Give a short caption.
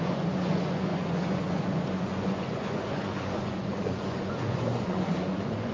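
Outboard-powered boats running at speed through rough water: hulls slapping the waves and wake spray hissing, with wind buffeting the microphone.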